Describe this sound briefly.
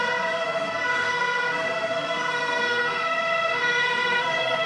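Sound module of a radio-controlled MAN fire-engine model playing a German two-tone fire-brigade siren ("tatütata") that alternates between two pitches.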